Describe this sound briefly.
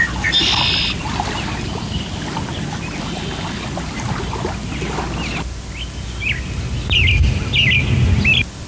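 Meditation nature recording of steadily flowing, lapping water, with birds chirping now and then.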